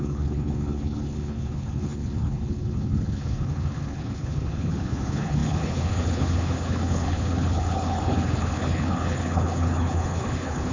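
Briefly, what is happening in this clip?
Diesel engines of a Cat E120B tracked excavator and six-wheel dump trucks running, their pitch shifting up and down.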